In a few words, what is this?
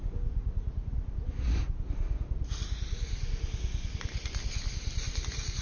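spray can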